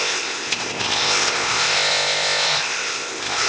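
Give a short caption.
Husqvarna chainsaw ripping lengthwise along a pine log.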